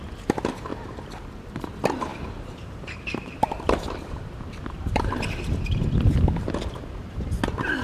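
Tennis rally on a hard court: a string of sharp knocks from racket strings hitting the ball and the ball bouncing, with players' footsteps and short shoe squeaks. A low rumble runs through the middle of the rally.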